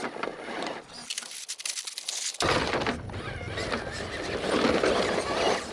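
1/10-scale Element RC Enduro Knight Runner crawler climbing over rocks: its electric drivetrain whining under load, with clicks and knocks of tyres and chassis on the stones.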